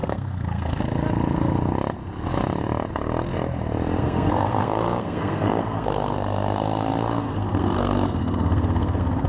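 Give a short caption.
Suzuki DR dual-sport motorcycle's single-cylinder four-stroke engine running at low trail speed, heard from the bike itself.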